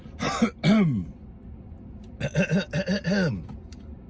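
A man clearing his throat: two hard, raspy clears about half a second in, then a quicker run of four shorter throat-clearing pulses around two and a half seconds in.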